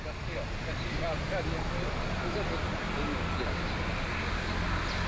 Zhongshan Park, Yilan City - In the Park
In the Park, Cicadas, Traffic Sound, Hot weather
Sony PCM D50+ Soundman OKM II